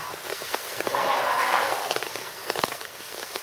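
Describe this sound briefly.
African elephant thrashing in a pool, churning and splashing the water.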